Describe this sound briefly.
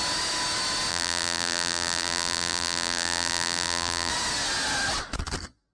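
Cinewhoop FPV quadcopter's brushless motors and ducted propellers, heard up close from its onboard camera as a loud, steady whine. The pitch wavers slightly as the throttle changes.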